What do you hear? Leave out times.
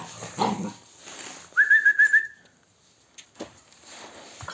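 Agitated dogs, just after a fight: a run of short sharp huffs.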